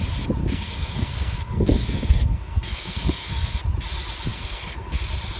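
Airless paint sprayer hissing as it sprays paint onto a corrugated metal roof, the hiss breaking off briefly about once a second. A low rumble runs underneath, with a faint steady whine.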